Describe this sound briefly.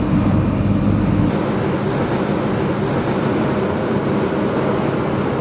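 Diesel engines of a Vögele Super 1900-3 asphalt paver and a dump truck running steadily.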